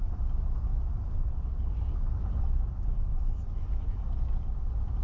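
Steady low rumble of a car driving along a brick-paved street, heard from inside the cabin: road and tyre noise with the engine running underneath.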